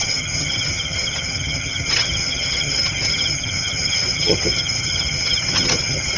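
Steady chorus of insects, a high continuous hiss with a fast pulsing trill beneath it, with a couple of faint knocks.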